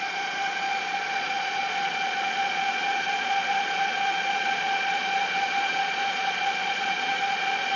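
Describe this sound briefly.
Cooling fans of rack-mounted servers running steadily.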